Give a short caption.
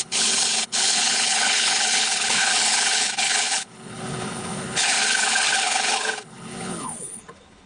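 Wood lathe spinning a spalted ash bowl while a tool works the wood, interrupted by quick cuts.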